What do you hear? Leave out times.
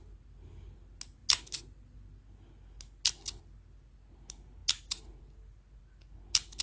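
American Lock dial combination padlock being worked through combinations.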